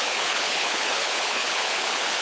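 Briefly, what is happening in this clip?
Small waterfall splashing out of a rock cleft: a steady, unbroken rush of falling water.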